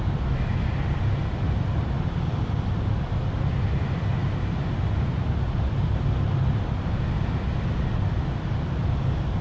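Steady low rumble with no distinct events or changes.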